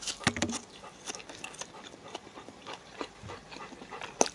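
A bite into a stalk of green onion, then quiet chewing with scattered faint crunches and mouth clicks.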